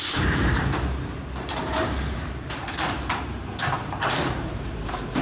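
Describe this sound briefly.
Parts of a metal wire-mesh chick brooder cage being handled.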